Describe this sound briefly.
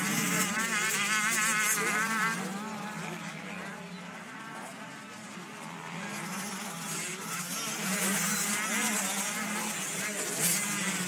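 Motocross motorcycles racing round a dirt track, their engines revving up and dropping again and again as they shift and take the jumps, with a steady low drone underneath.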